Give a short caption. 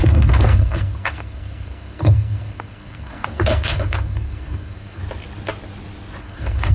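Partly dismantled Husqvarna 44 chainsaw body being handled on a workbench: about five clusters of knocks, clicks and dull thuds as the housing is turned over and set back down.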